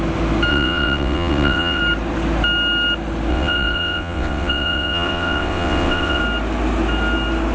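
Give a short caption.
Heavy diesel road-construction machinery running.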